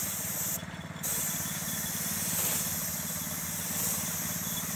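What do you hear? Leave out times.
Gravity-feed paint spray gun hissing as it lays a colour coat on a car door. The hiss cuts out briefly several times, over a steady low hum.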